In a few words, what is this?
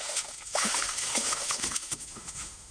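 water splashing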